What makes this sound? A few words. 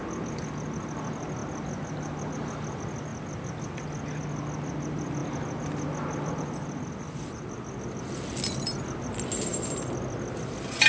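glass bowls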